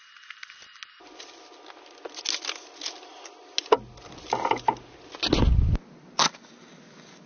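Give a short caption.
Dry grass tinder and dry kindling sticks being handled and laid for a fire.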